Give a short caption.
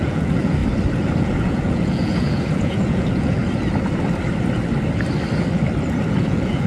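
Steady low roar of ocean surf breaking on the beach.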